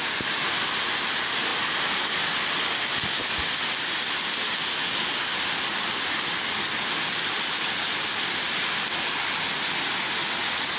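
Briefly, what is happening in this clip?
Steady rush of a waterfall showering down over a rock overhang, heard from close under the falling spray, with the stream rushing over rocks below.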